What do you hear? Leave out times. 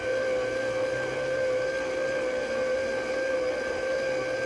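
Electric kitchen mixer running steadily with a loud, even whine.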